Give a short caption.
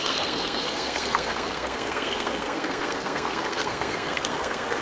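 Waterfall plunging into a rock pool: a steady rush of falling and splashing water, with faint, short, high bird chirps repeating over it.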